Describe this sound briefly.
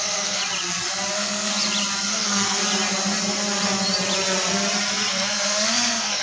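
Quadcopter drone's propellers humming faintly, a stack of pitches that wavers up and down as the motors adjust while the drone descends to land.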